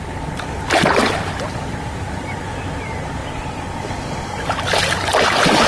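A large fish swirling and splashing at the surface of a pond: one short splash about a second in, then a longer run of splashing near the end.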